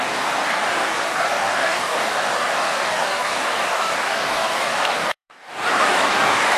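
Steady rushing of mountain-river white-water rapids. About five seconds in the sound cuts out completely for a moment, then fades back in.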